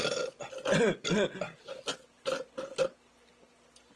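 A person burping: a long, drawn-out burp with a wavering pitch, broken into several pushes over about three seconds. A sharp click sounds right at the end.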